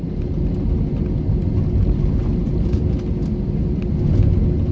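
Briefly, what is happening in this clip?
Cabin noise of an Airbus A321 taxiing, its twin jet engines at low taxi power: a steady low rumble with a constant hum.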